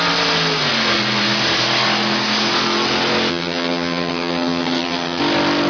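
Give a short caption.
Racing drag boat engine running hard at high revs.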